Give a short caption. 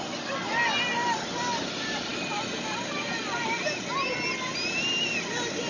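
Several children's voices calling and shouting over one another in overlapping babble, over the steady drone of the inflatable's air blower.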